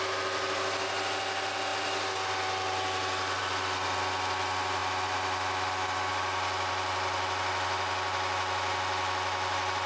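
Bosch diesel injection-pump test bench running a Bosch H-series inline injection pump on test, giving a loud, steady mechanical drone at an even pitch.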